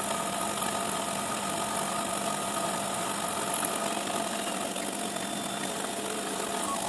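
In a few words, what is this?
milling machine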